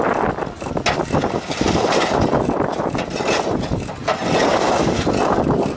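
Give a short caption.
Stationary engines running, an irregular clatter of knocks over a steady mechanical noise.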